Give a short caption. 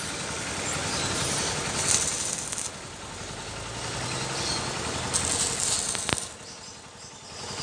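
Stick arc welding on the tube joints of a motorcycle sidecar frame.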